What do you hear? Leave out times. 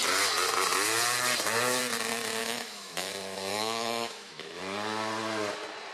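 Kawasaki KX500's 500cc single-cylinder two-stroke engine ridden hard: repeated revs that climb and drop back as the throttle is opened and shut, several in quick succession, with the sound cutting off and changing abruptly a few times.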